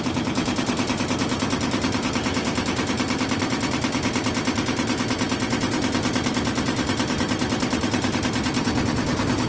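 Excavator-mounted hydraulic breaker hammering on concrete, a rapid, even rattle of blows that goes on without a pause as it breaks up hard concrete.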